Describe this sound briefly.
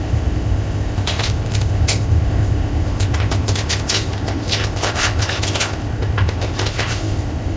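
Kitchen handling at a frying pan over a steady low hum.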